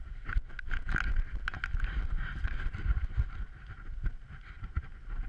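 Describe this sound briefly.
GoPro Hero 3 Black in its housing, strapped to a running puppy's harness, jolting and knocking with the dog's quick strides. It rumbles continuously, with fur brushing over it and wind buffeting the microphone.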